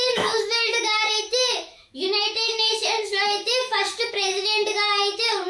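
A child singing two sustained phrases in a high voice, with a short break about two seconds in.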